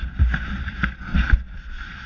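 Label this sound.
footsteps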